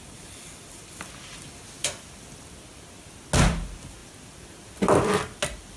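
A plastic squeeze bottle of pancake batter set down on a table with a single thunk about halfway through, then a shorter clatter a little later as a spatula is picked up off the table. A faint click comes before the thunk.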